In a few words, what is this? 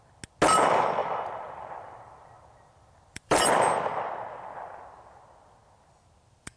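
pistol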